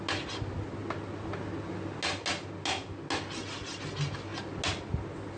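A serving spoon clicking and scraping against a plate while cream is spread on it, with about six sharp clicks at uneven intervals.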